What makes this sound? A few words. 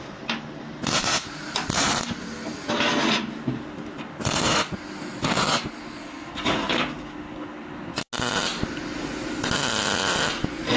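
drill sharpener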